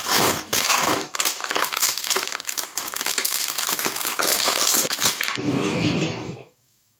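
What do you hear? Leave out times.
Clear plastic blister packaging and cardboard of an action-figure package being torn open and handled.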